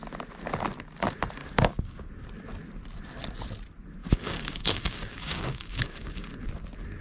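Dry conifer needle litter and soil crackling and rustling as a porcini mushroom is twisted and pulled out of the forest floor by hand, with several sharp snaps among the crackles.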